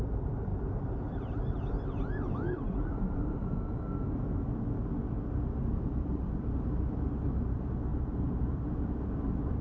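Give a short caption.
Steady road and engine noise heard from inside a moving car's cabin, mostly a low rumble of tyres on the highway.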